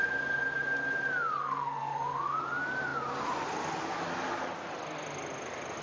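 A single siren-like tone holds high for about a second, slides down, rises back and then falls away. Under it a city bus engine runs as the bus passes close by.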